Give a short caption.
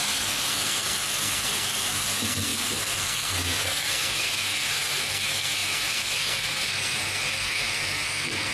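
Soy sauce sizzling and steaming in a hot wok over sautéed garlic and onion.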